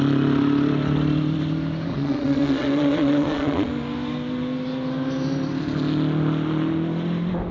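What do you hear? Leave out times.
Twin-turbo BMW GT3 race car engine at full throttle on track. Its note climbs through each gear and drops at each upshift, over several passes, with a few short sharp cracks.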